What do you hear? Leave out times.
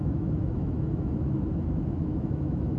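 Steady cabin noise of a Boeing 737-700 in flight, heard from a window seat: an even, low rumble of engine and airflow noise during the descent toward landing.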